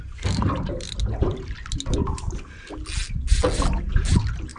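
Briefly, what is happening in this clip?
Water slapping and splashing irregularly against the hull.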